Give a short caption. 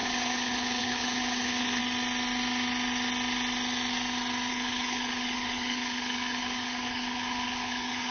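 Hydraulic plate flipping machine's power unit whining steadily as its steel arms lower.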